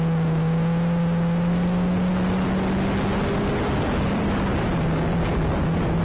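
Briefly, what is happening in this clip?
A banger racing car's engine, heard from inside the car at race pace.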